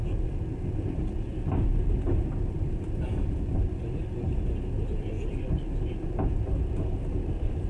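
Passenger train running, heard from inside the carriage: a steady low rumble with a few sharp knocks, the loudest about one and a half seconds in and near the end.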